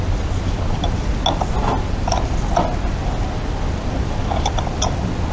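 Scattered faint clicks and small taps from gloved hands handling parts and a rag on the lathe, with the sharpest tap about two and a half seconds in, over a faint low hum.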